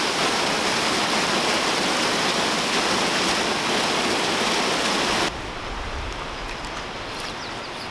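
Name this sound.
stream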